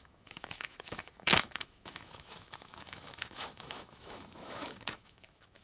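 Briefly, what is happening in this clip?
Clear plastic zip bag crinkling and rustling as it is opened and a doll wig in a cardboard insert is drawn out.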